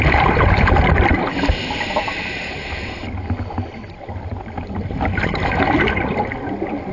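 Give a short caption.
Scuba regulator breathing heard underwater.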